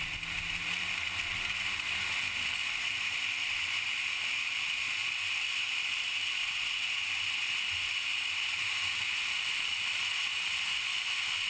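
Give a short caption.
Honda Civic engine running at speed on a track lap.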